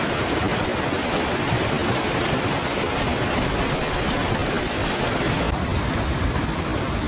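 Heavy storm downpour of rain and hail, a dense, steady hiss, its character shifting slightly about five and a half seconds in.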